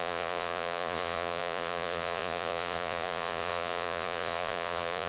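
Gilmour Space 'Phoenix' third-stage liquid rocket engine firing at a steady burn, a loud, constant rushing noise with no change in level. This is the steady-state part of a 190-second mission duty cycle test fire.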